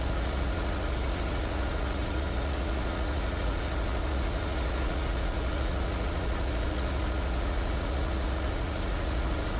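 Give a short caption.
Old diesel generator set running steadily with a low hum, powering a refrigerated shipping container.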